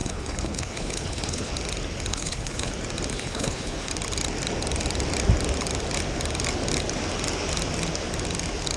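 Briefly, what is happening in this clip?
Surf washing and breaking against jetty rocks, with wind buffeting the microphone.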